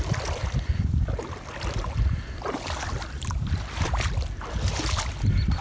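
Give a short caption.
Wind buffeting the microphone: an uneven low rumble that swells and drops in gusts.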